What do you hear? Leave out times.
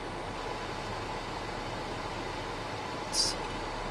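Steady background noise inside a car cabin.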